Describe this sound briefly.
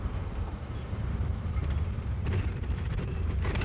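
Steady low rumble of engine and road noise from a vehicle descending a mountain pass, heard from inside the cab.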